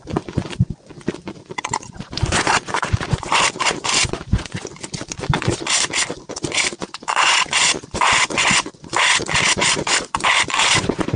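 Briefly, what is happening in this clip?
An exhaust valve being hand-lapped into its seat in a Mercedes M120 V12 cylinder head: a suction-cup lapping stick is spun back and forth, and fine lapping compound scrapes between valve face and seat in quick repeated strokes.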